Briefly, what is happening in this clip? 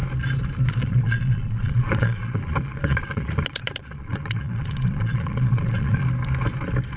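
Mountain bike ridden fast over a wet dirt trail, heard from a camera on the bike: a steady low rumble of tyres and rushing air, with sharp knocks and rattles now and then from bumps.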